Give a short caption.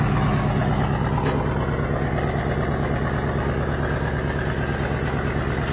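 Fishing boat's engine running steadily.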